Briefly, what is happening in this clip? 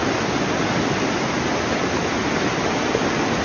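Steady, even rushing of water, holding one level throughout with no separate wave swells or breaks.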